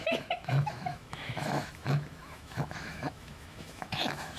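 A baby's small vocal sounds and breaths while he sucks on his sock-covered foot, with a quick run of short pitched squeaks less than half a second in.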